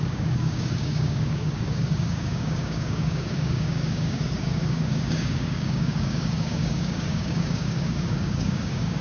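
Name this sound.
motor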